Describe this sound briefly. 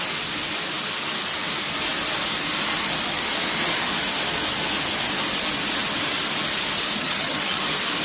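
Water spray from a pressure-washer hose blasting the evaporator coil of a wall-mounted split air conditioner indoor unit: a steady hiss.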